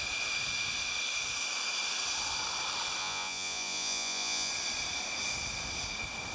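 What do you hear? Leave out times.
Jet engines of fighter aircraft, Dassault Rafales among them, running at taxi power: a steady high turbine whine over a rumble.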